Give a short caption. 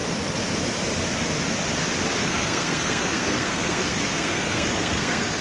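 Steady rushing of a waterfall pouring over a small masonry dam wall into a pool.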